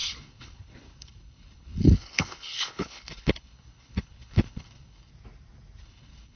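Plastic toy figures being handled on a tabletop: soft rubbing and small clicks, with one dull thump about one and a half seconds in, followed at once by a sharp click.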